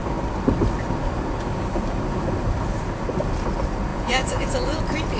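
Steady road and tyre rumble inside the cabin of a Cadillac SRX cruising at about 48 mph, with a brief voice about four and a half seconds in.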